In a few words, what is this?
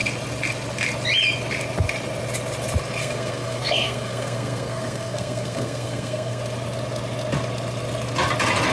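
pepper mill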